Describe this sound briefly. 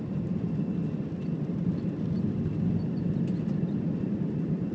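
Inside the cabin of an Airbus A320, jet engines at takeoff thrust make a loud, steady roar with a faint high whine. The sound carries on unchanged through the takeoff run and into the climb.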